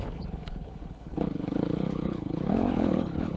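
Yamaha YZ250F four-stroke single-cylinder dirt bike engine heard faintly while being ridden, easing off and then picking up revs again about one and a half seconds in.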